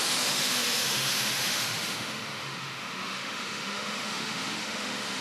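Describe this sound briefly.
A pack of Roadrunner-class race cars running at speed around a short asphalt oval.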